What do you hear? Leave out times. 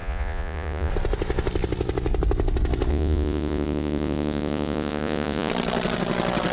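Helicopter flying low overhead, its rotor blades making a fast, steady chop.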